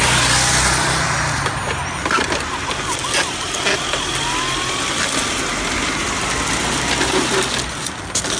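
Plastic wheels of a Bruder toy Mercedes Sprinter ambulance rolling over rough concrete as it is pushed by hand: a steady low rumble, with a sharp knock a little over two seconds in.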